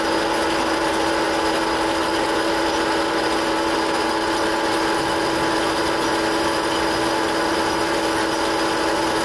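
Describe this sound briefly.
Metal lathe running steadily with a constant hum, its spindle turning a rifle barrel's threaded tenon while a boring bar cuts the counterbore for the bolt nose.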